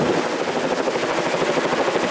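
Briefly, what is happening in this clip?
Helicopter hovering low overhead.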